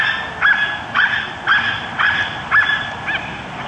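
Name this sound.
dog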